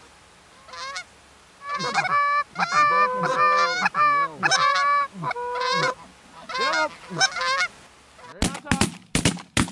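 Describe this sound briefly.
A flock of Canada geese honking in flight, many overlapping calls.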